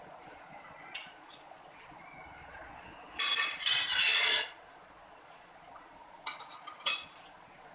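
Metal spoon and fork clinking and scraping against a ceramic plate while serving food onto rice. A few light clinks come about a second in, a louder run of scraping clinks lasts about a second midway, and more clinks follow near the end.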